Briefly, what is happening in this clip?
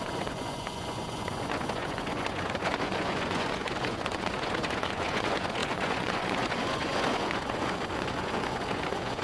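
Motors and propellers of a small RC camera aircraft heard through its onboard camera's microphone: a steady noisy rush with a faint steady whine underneath, mixed with wind on the microphone.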